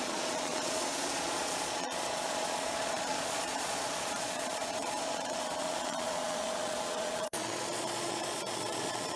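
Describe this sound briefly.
A small high-intensity micro burner running hot, with a loud, steady rush of flame noise over a few steady hum tones.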